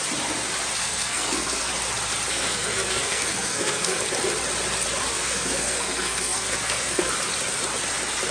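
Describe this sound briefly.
Steady, even rushing noise with no breaks, of the kind running water makes.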